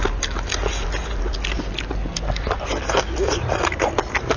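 Close-up chewing and biting of boneless chicken feet in chili-oil sauce: a steady run of many short mouth clicks.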